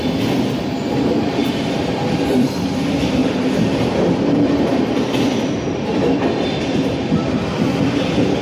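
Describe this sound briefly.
SBB passenger coaches rolling past on the track, a steady rumble of wheels on rail with a few brief high squeals from the wheels.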